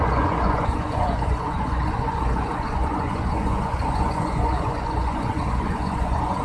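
Diesel bus engine idling with a steady low rumble.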